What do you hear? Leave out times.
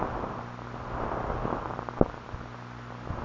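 Old film soundtrack noise with no speech.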